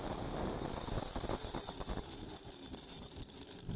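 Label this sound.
angle grinder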